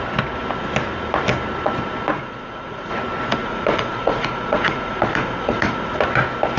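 Plastic squeegee worked in quick strokes over a wet InvisibleSHIELD screen-protector film on an iPad mini, pushing the application fluid and air bubbles out: a string of irregular sharp clicks and taps, with a lull near the middle.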